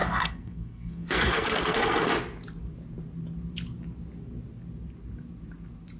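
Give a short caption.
Hands handling a chocolate bar on its foil wrapper and a glass jar of chocolate spread: several bouts of rustling and crackling.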